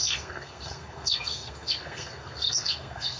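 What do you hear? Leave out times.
Small birds chirping in quick runs of short, high calls.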